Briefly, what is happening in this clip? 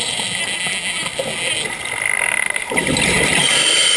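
Scuba diver's breathing through a regulator.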